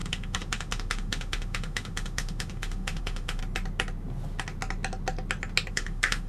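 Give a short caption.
Typing on a Keychron Q1 75% mechanical keyboard with an aluminium case and Gateron Phantom Brown switches: fast runs of key clicks.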